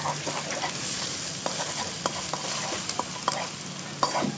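Beaten egg with soy sauce frying in hot oil in a pan, sizzling steadily while a spatula stirs and breaks it up, with scattered clicks of the spatula against the pan.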